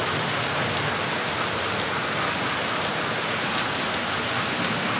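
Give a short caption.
Several model railway trains running together on the layout.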